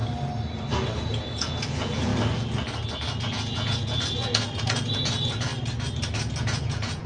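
Scattered light metallic clicks and taps, uneven in timing, over a steady low hum.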